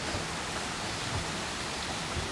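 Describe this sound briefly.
Steady rushing hiss of water, with a few short knocks on top.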